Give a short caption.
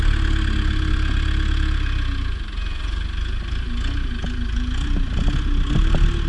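1986 JCB telehandler's diesel engine running as the machine drives with a load of brash on its forks.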